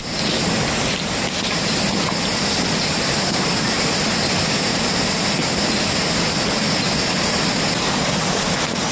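Steady, even rushing outdoor ambience, with a few faint ticks scattered through it.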